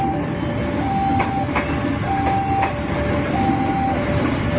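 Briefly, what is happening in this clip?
Electric commuter train passing close by, a steady rumble with wheels clicking over the rail joints.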